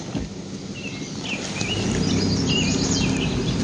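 A car's engine running low and steady as it rolls slowly, growing a little louder about halfway through, with birds chirping over it.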